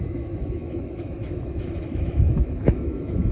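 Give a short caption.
A steady low rumble.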